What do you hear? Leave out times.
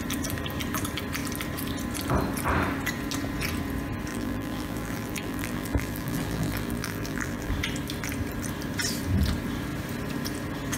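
Red fox eating wet food from metal bowls: faint chewing and lapping with small clicks, over a steady low hum.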